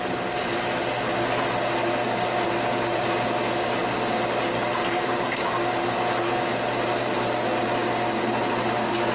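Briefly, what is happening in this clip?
A few sharp metal clinks of steel tubing being handled over a low steady hum.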